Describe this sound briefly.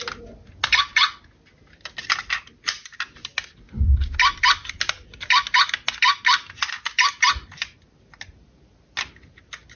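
Die-cast toy cars being handled: scattered clicks and clinks of small metal and plastic cars.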